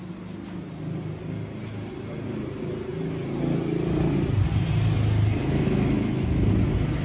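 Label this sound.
vehicle engine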